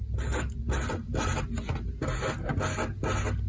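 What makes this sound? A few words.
marker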